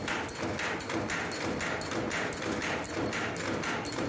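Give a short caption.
Wire straightening and cutting machine running.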